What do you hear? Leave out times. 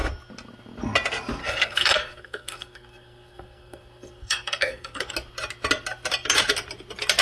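Hands handling and fitting chainsaw housing and handle parts: scattered clunks, taps and rattles of the parts against each other and the bench.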